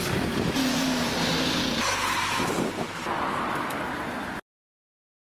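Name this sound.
vehicle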